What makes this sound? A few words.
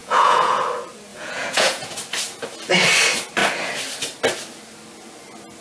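breathing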